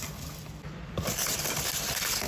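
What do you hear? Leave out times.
Packaging being handled and opened by hand: rubbing, tearing and scraping of paper or cardboard, with many scattered short taps and clicks.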